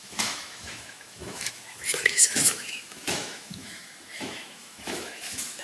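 A woman whispering to the camera in short, quiet phrases.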